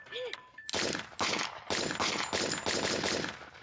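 Rapid volley of pistol shots, many in quick succession, starting about a second in and dying away near the end.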